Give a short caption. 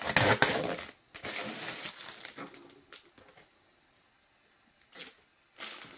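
Protective film being peeled off a plastic laptop screen-protector sheet, the plastic crinkling and rustling in irregular bursts.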